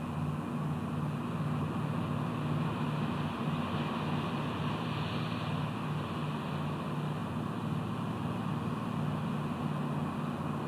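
Steady low hum under a continuous hiss, with a slight swell in the hiss about four seconds in.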